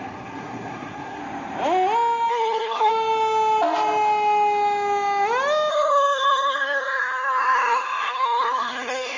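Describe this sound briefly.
Fire engine siren wailing.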